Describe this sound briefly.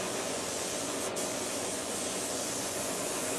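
Gravity-feed spray gun hissing steadily as paint is sprayed onto a car panel.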